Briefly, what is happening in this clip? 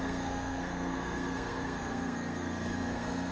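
Steady mechanical drone of a supermarket refrigeration rack's compressors running, with an even hum that does not change.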